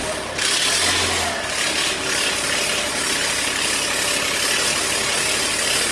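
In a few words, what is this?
truck engine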